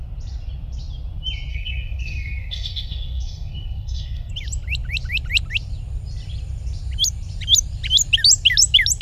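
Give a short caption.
Songbirds singing. A run of quick falling notes gives way to two loud phrases, each of sharp falling notes ending in a fast trill, with scattered short chirps before and after. A low steady rumble lies underneath.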